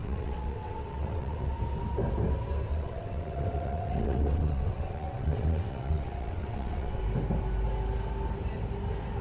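Inside a moving BART Legacy Fleet rapid-transit car: a steady low rumble of steel wheels on rail, under a thin motor whine that slowly rises in pitch. A few knocks from the track come through along the way.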